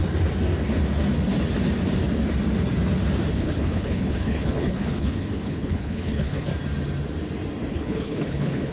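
Cars of a CSX freight train, mostly tank cars, rolling past at close range: a loud, steady noise of steel wheels running on the rails.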